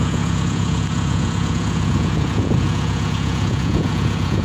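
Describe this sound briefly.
A mobile crane's engine running steadily.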